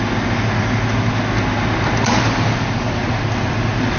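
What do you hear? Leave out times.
Crane-mounted grapple saw's chainsaw cutting through a poplar trunk.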